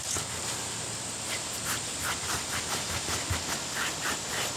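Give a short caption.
Kong rubber dog brush stroking through a short-haired pit bull–boxer's coat, a soft brushing rasp with each quick stroke over a steady hiss.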